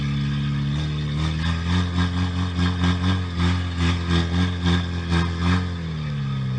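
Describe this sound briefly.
Demolition derby car's engine running, heard from inside the stripped cabin.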